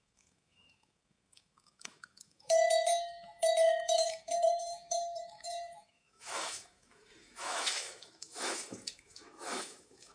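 A short straw hand broom sweeping a carpet in regular swishing strokes, about one a second, through the second half. Before it, about a third of the way in, comes a quick run of about six ringing metallic strikes with a clear, sustained tone.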